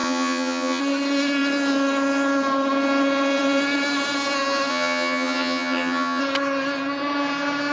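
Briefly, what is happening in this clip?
OS Max 50SX Hyper Ring two-stroke glow engine, a helicopter engine converted for marine use, running at high, steady revs in a Seaducer Mono RC speedboat: a loud, high buzzing whine.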